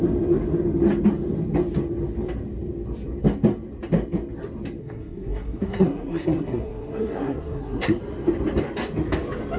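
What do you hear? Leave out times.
Nankai 8300 series electric train running, heard from inside the cab at the coupling with a 12000 series set: a steady running drone and rumble, with wheels clicking over rail joints.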